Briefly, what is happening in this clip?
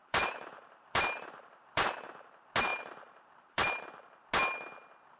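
Beretta Bobcat 21A .22 LR pistol firing.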